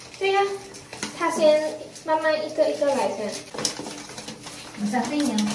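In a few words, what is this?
laughter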